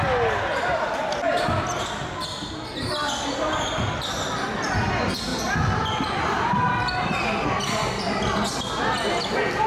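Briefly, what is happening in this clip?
Live basketball game sound in a gymnasium: a basketball dribbling on a hardwood court, over steady chatter and shouts from players and spectators, echoing in the hall.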